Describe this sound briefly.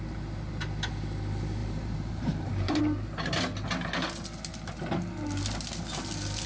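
JCB 3DX backhoe loader's diesel engine running steadily under working load.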